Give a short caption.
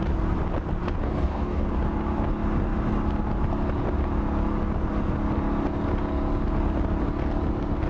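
Supercharged 6.2-litre HEMI V8 of a six-speed manual Dodge Challenger Hellcat, heard from inside the cabin while lapping a race track.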